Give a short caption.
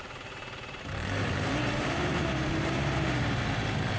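A 4x4 pickup's engine running as it crawls over a rutted dirt hill track.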